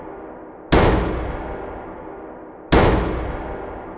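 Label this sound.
boom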